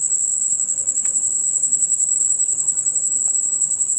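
An insect's high-pitched, steady trill, pulsing rapidly without a break.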